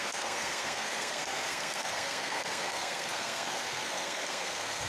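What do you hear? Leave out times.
Heavy rain falling steadily on trees, leaves and muddy ground, a dense even hiss.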